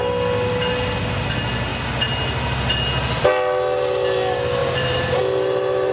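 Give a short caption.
Metra F59PHI diesel locomotive sounding its horn in the long-long-short-long grade-crossing pattern.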